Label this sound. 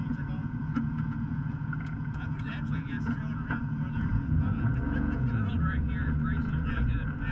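car engine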